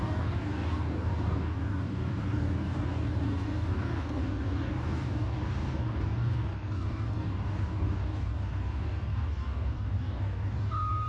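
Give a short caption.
A heavy vehicle's engine running steadily.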